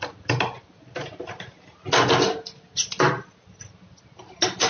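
Domestic sewing machine stitching a seam in several short, uneven runs, its needle mechanism clattering and ticking, with fabric rustling between runs.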